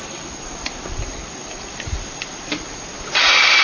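A cordless screw gun starts about three seconds in and runs steadily, driving a small screw into a metal pool-fence post to lock off a latch bracket. Before it, a steady high-pitched insect chirring and a few faint handling clicks.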